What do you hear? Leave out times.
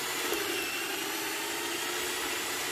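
Stanley electric drill boring into a wooden board with a twist bit, its motor whine rising and falling in pitch as the trigger and the load change.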